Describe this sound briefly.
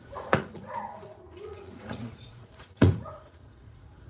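A few sharp knocks and thuds of household handling.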